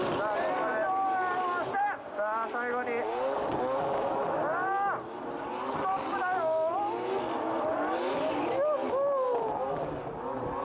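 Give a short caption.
Mazda RX-7 and Toyota GR86 drift cars sliding in tandem: engines revving up and down over and over as the throttle is worked, over a steady hiss and squeal of spinning tyres.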